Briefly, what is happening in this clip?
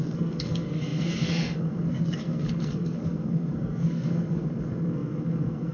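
Small plastic clicks and taps as a ducted FPV drone frame and its parts are handled by hand, coming in two scattered clusters.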